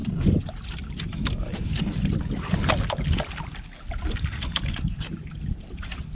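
Wind rumbling on the microphone and water lapping around a small outrigger boat, with scattered light ticks and splashes as a handline is jigged over the side.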